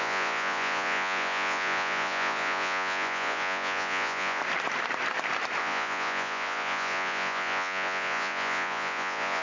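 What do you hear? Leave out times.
Audience applauding steadily.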